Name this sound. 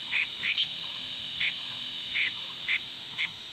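insects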